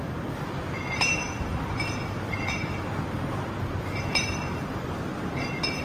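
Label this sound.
dumbbell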